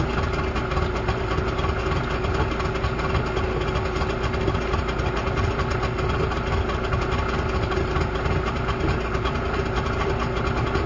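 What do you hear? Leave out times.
Selva 45 hp outboard motor idling with its leg in a barrel of water, restarted after more than a year unused, with the idle turned up on both carburettors.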